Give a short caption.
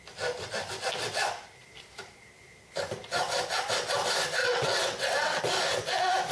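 Hacksaw with a freshly waxed blade cutting aileron slots into a moulded fibreglass-and-Kevlar model wing in quick back-and-forth strokes.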